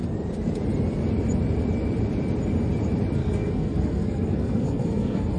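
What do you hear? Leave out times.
Airbus A320's twin turbofan engines spooling up to takeoff thrust, heard inside the cabin.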